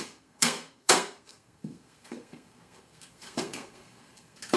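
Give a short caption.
Sheet-metal computer tower case being pried and bent apart: irregular sharp metallic clanks, snaps and rattles, some in quick clusters, with short pauses between.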